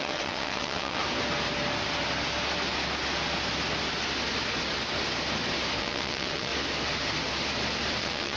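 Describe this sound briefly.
Raisin colour sorting machine running, with raisins pouring down its outlet chutes into sacks: a loud, steady rushing hiss with a faint steady hum.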